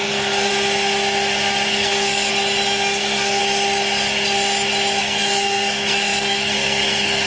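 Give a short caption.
CNC router spindle running steadily with a constant whine while its small carving bit cuts relief into a wooden door panel.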